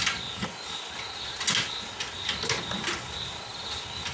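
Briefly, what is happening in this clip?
A honey badger rummaging at a fridge: a few scattered sharp knocks and rattles, like a door or shelves being bumped, over a steady high trill of crickets.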